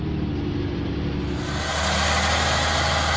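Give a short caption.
Fendt 1167 Vario MT track tractor's engine running steadily under load while pulling a subsoiling ripper.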